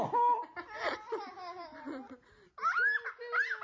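A man and a small girl laughing together. From about three seconds in, the girl's high-pitched laughter comes in short, rising and falling bursts.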